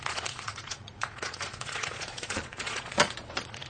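Thin plastic bag crinkling and crackling as it is handled and squeezed, with one sharper snap about three seconds in.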